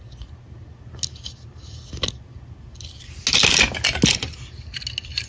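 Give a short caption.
Loose die-cast toy cars being handled and rummaged from a cardboard box: scattered clicks and light rustling, broken by three sharper clinks of metal and plastic knocking together, the last a short clattering cluster.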